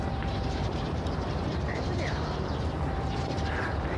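Steady low background noise of an outdoor scene, with a couple of faint brief chirps about two seconds in.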